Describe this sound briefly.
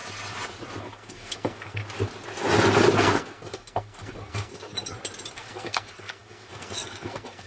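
A caver crawling through a tight rock passage: scraping and shuffling of suit and gear bag against the rock over a steady low hum.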